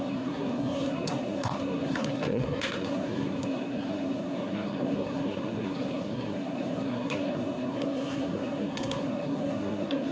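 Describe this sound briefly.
Cables and plastic plug connectors of an LED strobe light kit being handled and plugged in: a few scattered light clicks and knocks.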